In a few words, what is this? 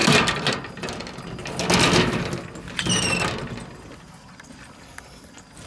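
handling noise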